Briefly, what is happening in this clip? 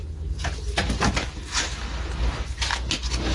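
Plastic card sleeves and cellophane pack wrappers rustling and crinkling in short, irregular scratches as trading cards are handled and slid into sleeves and toploaders.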